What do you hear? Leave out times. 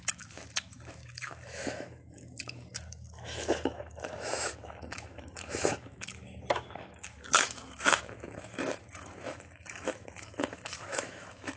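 Crisp fried papad crunching as it is crushed and bitten.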